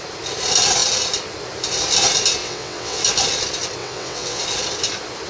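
A glass marble rolling round and round inside a metal can after a cat's paw has set it going: a rolling rattle that swells about every second and a quarter as it circles, growing fainter toward the end.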